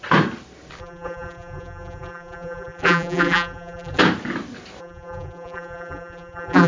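Broom handle knocking against a wooden ceiling: five sharp knocks at uneven intervals, each with a short ring after it.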